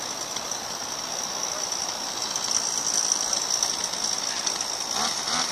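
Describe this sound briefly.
Small petrol engine of a power cutting tool used to cut back greenery, revved in short bursts, climbing in pitch and dropping back.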